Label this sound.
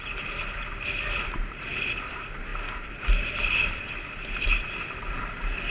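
skis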